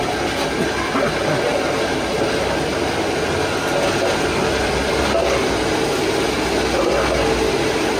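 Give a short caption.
Steady rushing noise of a blower-fed coal forge heating a copper pot for tinning, with a few clinks of the tongs against the pot.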